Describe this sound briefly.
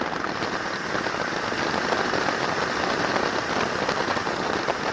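Steady rushing wind and road noise on a handlebar-mounted camera riding a trike at speed, with a few light clicks scattered through it. The trike's engine is not picked out.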